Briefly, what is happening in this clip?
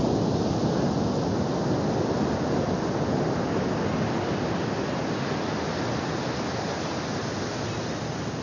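Ocean surf breaking and washing up a sandy beach: a steady rushing of waves.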